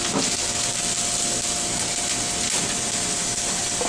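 Onions frying in butter in a frying pan, sizzling faintly with scattered crackling ticks and one sharper pop a little under three seconds in, over a faint steady hum.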